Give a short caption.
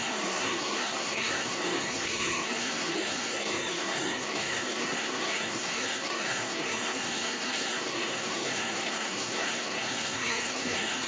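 Kase Equipment dry offset cup and pail printing machine running: a steady, dense mechanical noise with a constant hum.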